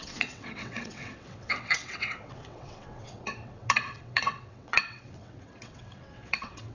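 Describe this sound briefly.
Steel knife and fork clinking and scraping against a plate while cutting food, in irregular sharp clinks, some with a brief metallic ring.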